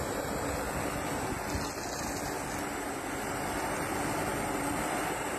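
Diesel engine of a Çukurova JMac 888 backhoe loader running steadily while the backhoe arm digs and lifts, with a faint steady tone over the engine. Wind rumbles on the microphone.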